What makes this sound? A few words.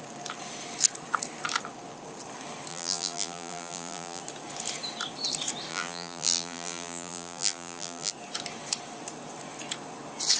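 frying eggs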